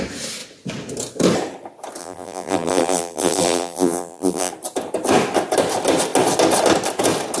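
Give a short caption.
Hand screwdriver turning out screws from a plastic front wheel-arch liner: bursts of rapid clicking and scraping of tool on plastic, with a few short pauses.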